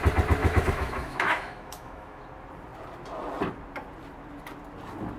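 Kawasaki Vulcan 400 Drifter's V-twin idling with an even pulsing beat, then switched off about a second in. A few light clicks and a thud follow.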